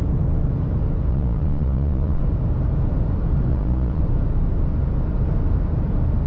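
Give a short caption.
Cab noise of a Mercedes Actros truck cruising at about 85 km/h: a steady low drone of engine and road noise, with a faint steady hum.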